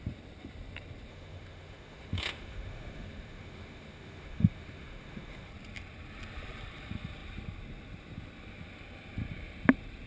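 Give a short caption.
Underwater sound picked up through a GoPro's sealed dive housing.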